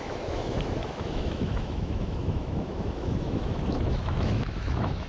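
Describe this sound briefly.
Strong wind buffeting a GoPro's microphone, rising and falling in uneven gusts, over surf washing onto the beach.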